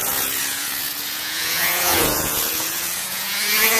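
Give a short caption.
Nitro-fuelled tether car's small two-stroke glow engine running flat out around a circular track.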